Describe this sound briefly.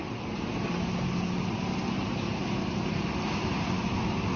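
Heavy diesel truck engine running steadily at low speed, with other road traffic passing on a wet road.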